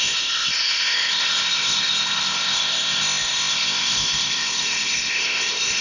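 Bosch angle grinder running and cutting through clay roof tiles, a steady loud grinding hiss with the motor's whine underneath.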